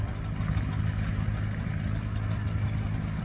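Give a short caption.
Diesel engines of a CAT bulldozer and a Komatsu excavator running steadily with a low, even drone.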